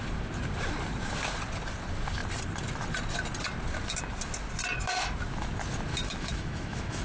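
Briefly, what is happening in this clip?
Scattered light clinks and knocks of metal camp gear being handled, a stainless cup set on a steel-mesh table among them.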